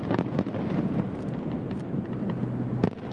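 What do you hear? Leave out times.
Firework display: aerial shells bursting in quick succession, many sharp bangs over a continuous rumble and crackle.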